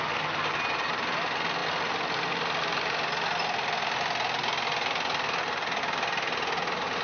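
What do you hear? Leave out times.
Ulan infantry fighting vehicles passing close by in column, their diesel engines running steadily under load and their tracks rolling on the road.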